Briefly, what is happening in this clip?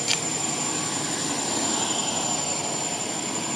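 Insects droning outdoors, one steady high-pitched tone held throughout over a soft background hiss, with a couple of faint clicks.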